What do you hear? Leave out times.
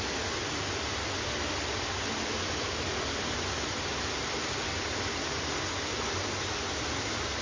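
A loud, steady rushing noise, like running water, that keeps the same level throughout and starts and stops abruptly.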